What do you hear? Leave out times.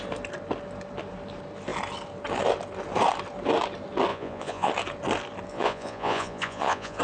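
Close-miked chewing of a mouthful of spicy oyster salad topped with crispy fried shallots.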